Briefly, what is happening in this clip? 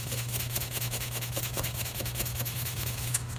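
Hand-sanding a steel knife blade with a small piece of 1200-grit sandpaper to clean the dark residue off a freshly electro-etched logo.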